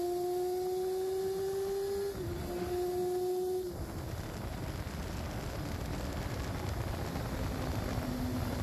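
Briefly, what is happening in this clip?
Honda CBR sport motorcycle's engine pulling hard through the gears, its pitch climbing and dropping back at each of two upshifts.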